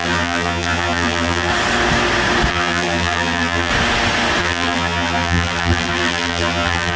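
A steady mechanical hum from a running motor, even in level, with a few faint steady tones in it. A few soft knocks from the pipe being handled close to the microphone.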